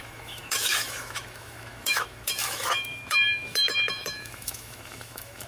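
Flat metal spatula scraping and clinking against a metal wok while stirring a thick vegetable curry. Scattered knocks give way to a quick run of sharp clinks about three to four seconds in, each ringing briefly.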